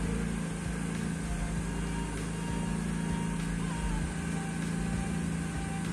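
Honda Civic Wonder's engine idling steadily with the air-conditioning running, while the AC system is charged with refrigerant (freon).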